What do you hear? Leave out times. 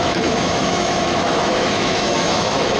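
IKA MF 10 micro fine grinder's motor running steadily: a loud, even hiss with a steady hum and whine of several tones.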